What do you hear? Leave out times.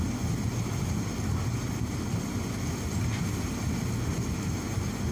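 Vibratory feeder running with briquettes in its steel tray: a steady low hum and drone that holds unchanged throughout.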